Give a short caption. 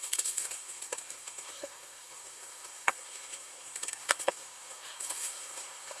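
Light, irregular knocks and taps of thin wooden sticks against each other and against a wooden frame as they are set in place one by one.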